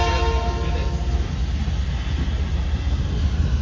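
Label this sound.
train horn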